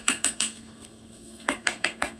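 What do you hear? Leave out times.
Quick, sharp clicks in runs of four to six, made by a person to draw the attention of a miniature schnauzer puppy, a sound the puppy is said to like.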